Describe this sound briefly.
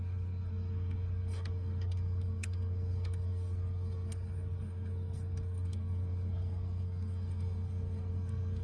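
Steady low machine hum.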